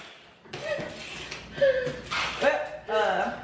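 A wooden spring mouse trap snaps shut once, a sharp click with a short ring, then voices follow.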